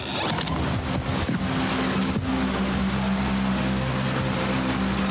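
A doorknob and door clicking open near the start, then a large wall-mounted circulation fan running: a steady motor hum under a rush of air.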